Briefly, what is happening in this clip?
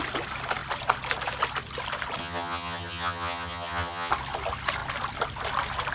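Water in a small plastic backyard pool being stirred and splashed.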